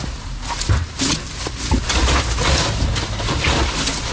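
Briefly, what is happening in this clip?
Dry, overgrown grass rustling and crackling as it is grabbed and pushed through by gloved hands, an irregular run of short snaps and swishes.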